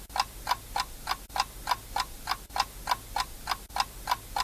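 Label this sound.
clock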